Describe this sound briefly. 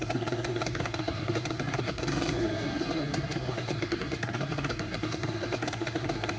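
ATV engine idling steadily.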